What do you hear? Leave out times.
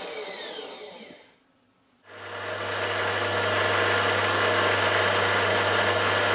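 Warco Super Major milling machine.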